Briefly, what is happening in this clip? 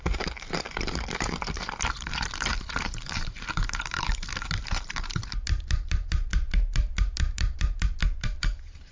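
Water poured into flour in a glass dish while a whisk mixes it into batter, a wet stirring sound full of small clicks.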